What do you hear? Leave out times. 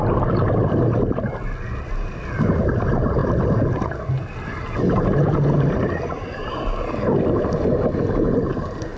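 A diver's breathing underwater, heard close up.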